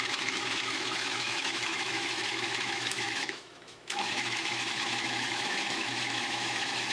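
Electric food processor running, its blade chopping pieces of raw conch (scungilli) fine like ground meat. The motor runs steadily, stops for under a second about three seconds in, then starts again.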